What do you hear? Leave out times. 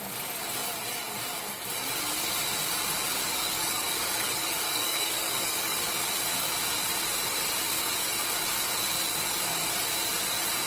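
Electric food processor running steadily at full speed with a constant motor whine, its blade grinding a dry spice rub of peppercorns and salt.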